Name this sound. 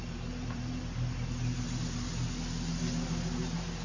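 vehicle engine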